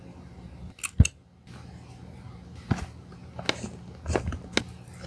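Hand-sewing needle and thread worked through the coated-canvas edge of a card holder: a handful of short, sharp clicks and ticks as the needle pierces the edge and the thread is drawn through. The loudest is a double click about a second in.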